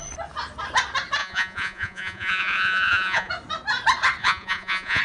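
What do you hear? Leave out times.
A person laughing in quick repeated bursts.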